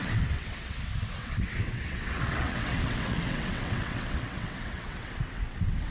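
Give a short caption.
Small waves breaking and washing up a sand beach, with wind buffeting the microphone.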